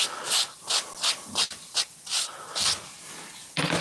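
Quick rubbing strokes of wiping by hand, about two to three a second, fading out about three seconds in, then a louder clatter of handling near the end.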